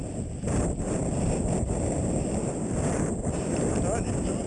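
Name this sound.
wind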